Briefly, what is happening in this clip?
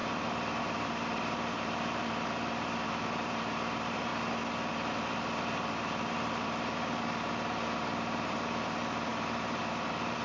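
Cessna 182's piston engine and propeller droning steadily in cruising flight, heard from inside the cockpit.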